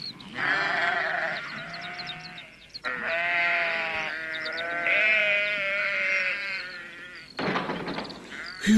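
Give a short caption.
Several sheep bleating over and over, long wavering calls one after another.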